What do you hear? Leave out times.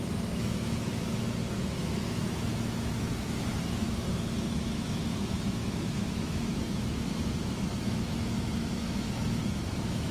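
Engine and propeller of a single-engine high-wing light aircraft droning steadily in cruise, heard inside the cabin.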